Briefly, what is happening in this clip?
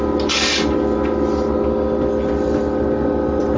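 A machine running in the room: a steady hum of several held tones.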